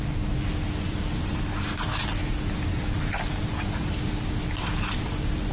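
Pages of a softcover booklet being turned by hand: several short paper rustles over a faint steady hum.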